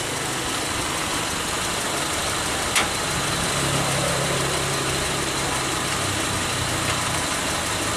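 Mitsubishi Kuda's 1600 cc engine idling steadily on a swapped-in Toyota Kijang 7K carburetor, drawing fuel from an external fuel can. A single sharp click about two and a half seconds in.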